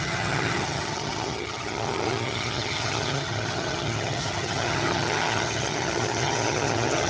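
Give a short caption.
Many demolition derby cars' engines running and revving at once, their pitches rising and falling against each other.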